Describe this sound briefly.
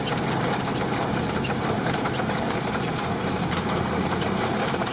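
Off-road vehicle's engine running under way through standing water in heavy rain, heard from inside the cab, with the rain ticking on the body and glass.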